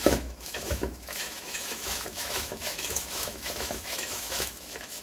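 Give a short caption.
A plastic-gloved hand tossing and squeezing gochujang-coated dried shredded squid in a stainless steel bowl: constant crinkling of the thin disposable glove and rustling of the sticky strips, with several louder knocks along the way.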